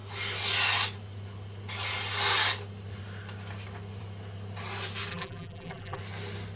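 Resharpened Boker PSK knife slicing through a sheet of paper in a sharpness test: three papery swishes of about a second each, the last one fainter, over a steady low hum.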